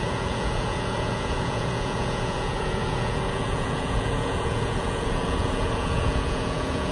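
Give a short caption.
Ford Explorer's engine idling as the SUV creeps slowly along at walking pace: a steady, even hum.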